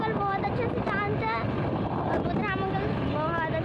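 Steady wind rush and road noise on a microphone riding on a moving two-wheeler. Over it runs a singing voice, its pitch bending up and down.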